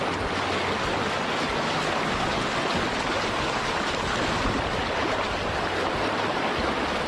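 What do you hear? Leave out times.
River water rushing over a small rocky rapid: a steady, even white-water rush.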